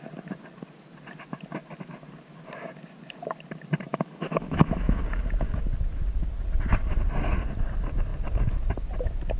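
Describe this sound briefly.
Underwater sound picked up by a submerged camera: scattered clicks and crackles throughout.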